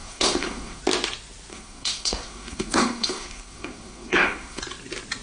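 Close-miked hand sounds while aftershave balm is being applied: a string of sharp clicks and crackly snaps, about seven, spaced irregularly.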